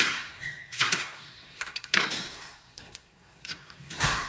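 Chef's knife chopping through a cucumber onto a plastic cutting board: several sharp chops about a second apart, with a heavier knock near the end.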